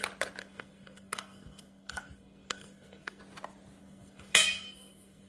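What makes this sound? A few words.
spoon and bowl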